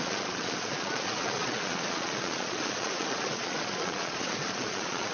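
Fast-flowing floodwater rushing and churning around people wading waist-deep: a steady, even rush of water.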